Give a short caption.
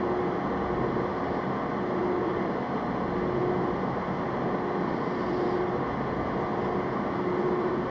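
Machine tool running steadily under power.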